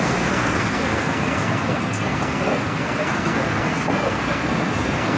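Steady hubbub of indistinct voices over a constant outdoor street noise like passing traffic, with no single voice standing out.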